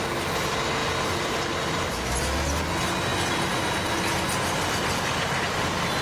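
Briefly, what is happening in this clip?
Liebherr R 960 crawler excavator working: its diesel engine runs steadily under load with a hydraulic whine that rises briefly in pitch, while it handles a large concrete block. A few short knocks of rubble come through.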